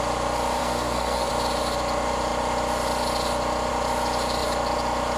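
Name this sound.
generator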